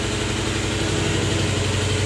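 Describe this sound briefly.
A steady, low mechanical drone with a constant hiss, unchanging throughout, of the kind a running motor or engine makes.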